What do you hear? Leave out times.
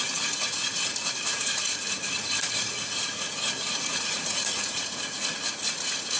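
Chestnuts sizzling and hissing in a pan held over a wood fire.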